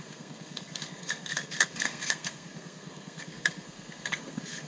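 Small metal clicks and clinks of a bolt and washers being handled and fitted through the mounting bracket of a clear plastic motorcycle fly screen, a quick cluster about a second in and a few single clicks later, over a steady low hum.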